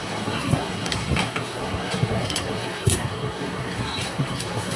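Scattered light clicks and knocks of screws, tools and metal parts being handled as a sewing-machine servo motor controller's casing is unscrewed and taken apart, the sharpest knock about two and a half seconds in and a few more near the end.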